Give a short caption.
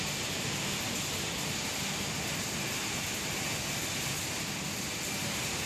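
Industrial dust extraction plant running: a steady, loud rush of air from the extraction fan, driven by its inverter at 42 Hz, with a low hum beneath.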